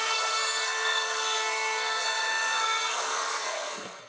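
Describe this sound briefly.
Electric woodworking power tool running with a loud, steady high whine while cutting wood, its pitch dipping slightly under load.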